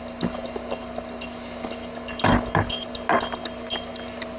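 Glass containers clinking and knocking on a tabletop as they are handled: a few sharp knocks, the loudest a pair about two and a half seconds in and another just after three seconds, over a faint steady hum.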